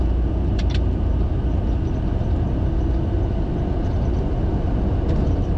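Cockpit noise of a Bombardier Challenger 350 business jet on its landing rollout: a steady low rumble from the wheels on the runway and the engines.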